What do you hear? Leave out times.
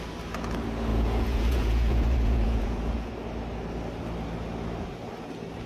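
Steady low hum of running refrigeration machinery, with light metallic clicks of a wrench on the fan motor's mounting bolts.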